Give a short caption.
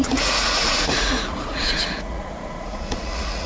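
Dry scratching and rubbing.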